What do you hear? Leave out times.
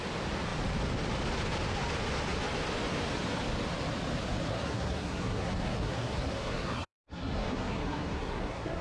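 Krka waterfalls.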